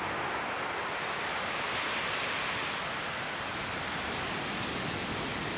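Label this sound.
ocean surf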